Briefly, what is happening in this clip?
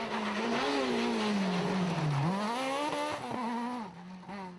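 Rally cars passing one after another at speed on tarmac.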